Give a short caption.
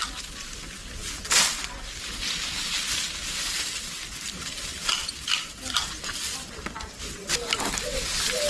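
Hand work among dry garden plants.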